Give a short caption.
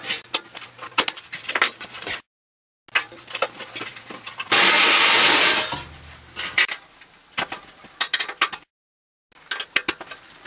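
Light metal clinks and clicks of a screwdriver working screws out of an RV furnace's sheet-metal blower housing.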